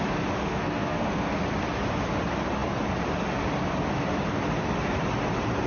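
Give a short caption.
Steady machinery noise of a running continuous peanut frying and processing line: an even rushing din with a low hum under it and no separate knocks or clatters.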